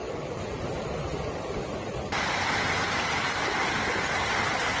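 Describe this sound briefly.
Heavy hail and rain pelting down, a loud steady noise.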